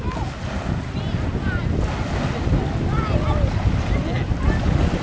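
Small waves lapping and breaking along a sandy shoreline, with wind rumbling on the microphone.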